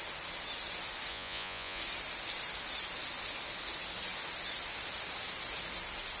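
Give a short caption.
Steady rain falling on the leaves of garden trees and shrubs: an even, unbroken hiss.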